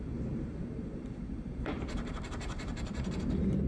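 Coin scratching the coating off a lottery scratch-off ticket, a steady rasp in short rapid strokes, with one sharp click about two seconds in.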